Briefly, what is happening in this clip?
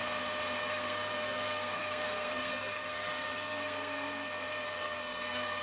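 Metal lathe running steadily with a four-jaw chuck spinning, giving a steady whine, while a boring bar cuts an offset bore in a Delrin part.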